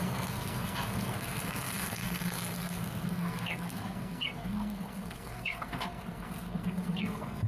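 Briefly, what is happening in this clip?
Hot cooking oil sizzling in a wok around a whole fried milkfish (bangus) as it is lifted out.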